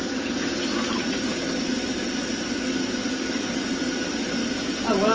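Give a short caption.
A steady, even rushing noise, with faint distant voices now and then.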